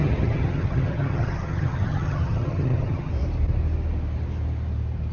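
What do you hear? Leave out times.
Street traffic.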